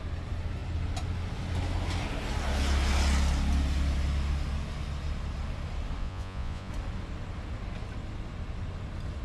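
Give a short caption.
Road traffic running steadily.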